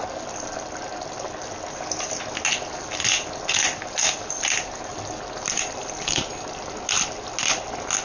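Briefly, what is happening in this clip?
Oxtail stew in tomato sauce simmering in a frying pan, the sauce bubbling.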